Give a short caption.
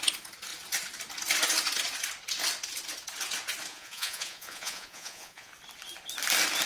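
A small clear plastic bag crinkling and rustling in the hands as a small part is worked out of it, in irregular bursts with small clicks.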